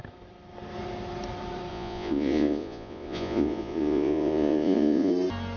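Small 49cc enduro motorcycle's engine revving up in several quick rising sweeps, after a sharp knock at the very start. The engine sound cuts off abruptly near the end.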